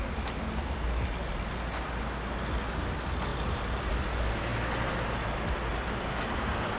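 Steady outdoor background noise with a low rumble of distant road traffic, and a few faint ticks.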